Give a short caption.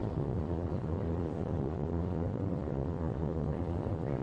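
Steady low mechanical rumble and hum of a long MRT station escalator in motion.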